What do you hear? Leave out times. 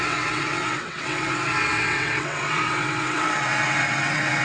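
RIDGID brushless cordless jigsaw running and cutting into a thin wooden board.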